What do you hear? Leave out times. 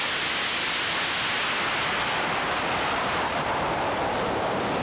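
Loud, steady rushing wind noise over the camera on a Porsche 911SC race car at track speed, with the car's sound buried in it and swelling and easing slowly.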